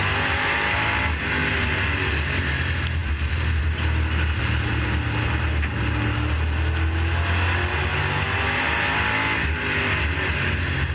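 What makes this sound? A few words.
race car engine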